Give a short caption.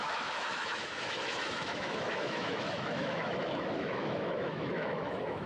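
BAE Systems Hawk 127 jet trainer's Rolls-Royce Turbomeca Adour turbofan, loud as the jet flies past.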